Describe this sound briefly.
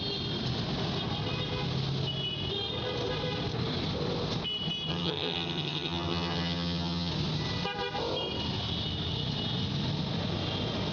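Busy street traffic: vehicle horns tooting briefly again and again over a steady din of engines and crowd noise.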